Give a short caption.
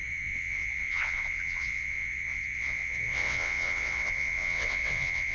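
Steady high-pitched night chorus of rice-field creatures, one unbroken shrill tone, with light rustling and splashing as hands work through grass, a plastic bag and shallow muddy water.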